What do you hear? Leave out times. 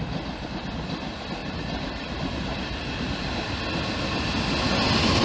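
Stadler FLIRT electric multiple unit approaching and passing close at speed.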